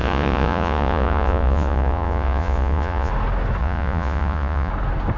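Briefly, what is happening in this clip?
Case IH Quadtrac tractor running steadily while driving across the field, a constant low engine drone.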